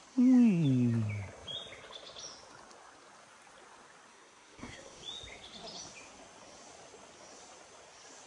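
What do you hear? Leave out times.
Jungle ambience: scattered short bird chirps over a faint, steady high insect hum.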